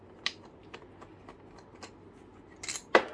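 Quarter-inch nut driver working the small bolts out of a Racor fuel filter bowl: a string of light metal clicks about twice a second, then a sharp metallic clink a little after two and a half seconds in.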